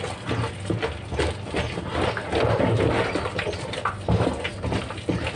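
Hand kneading yeast dough with flour in a plastic bowl: irregular soft thuds and knocks, the loudest about two and a half seconds in.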